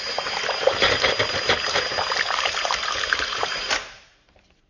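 A Hilti drill with a paddle mixer stirs a bucket of thinned decorative coating at low speed, the liquid sloshing and slapping under a thin steady motor whine. The drill stops about four seconds in.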